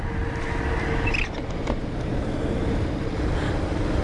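Motorcycle engine running at a steady road speed, heard from the rider's seat, mixed with heavy wind and road noise.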